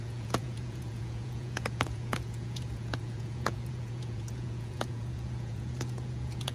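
Scattered raindrops tapping sharply and irregularly close to the microphone, about a dozen in all, over a steady low hum.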